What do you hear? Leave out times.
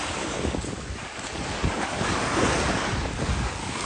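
Small waves washing onto a sandy beach, the surf swelling a couple of times, with wind rumbling on the microphone.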